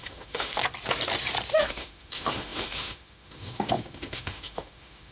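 Paper coupon sheets being handled: irregular light rustles and taps.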